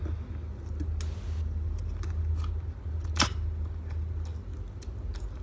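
Light, scattered clicks and taps of hands handling a phone's small parts and tools on a repair bench, with one sharper click about three seconds in, over a steady low hum.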